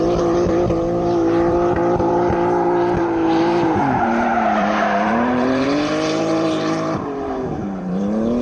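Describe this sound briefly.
Turbocharged BMW M50 straight-six in an E36 drifting.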